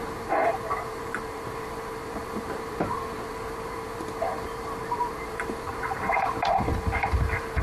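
Scattered clicks of typing on a computer keyboard over a steady faint hum, the clicks coming thicker about six to seven seconds in.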